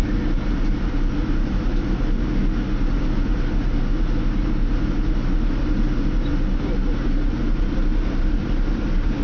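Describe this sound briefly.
Steady cabin rumble of a Boeing 787-10 on the ground after landing, with a low hum of engines and air systems.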